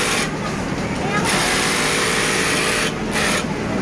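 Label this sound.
sewing machine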